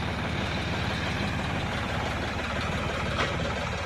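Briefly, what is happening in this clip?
Sonalika DI 50 RX tractor's diesel engine working hard as the tractor climbs a steep bank out of a pond, stuck and rearing with its front wheels off the ground.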